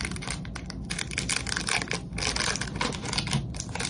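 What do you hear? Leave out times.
A trading card pack's wrapper being torn open, crinkling and crackling in irregular bursts.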